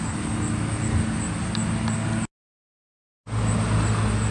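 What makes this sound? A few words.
motor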